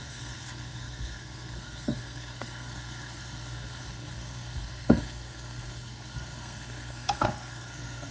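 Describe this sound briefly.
A wooden utensil stirring vegetables in a non-stick frying pan, with about six sharp knocks against the pan.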